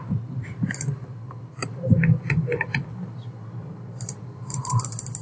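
Computer keyboard and mouse clicking: scattered single clicks, then a quick run of keystrokes near the end. A brief louder sound comes right at the start.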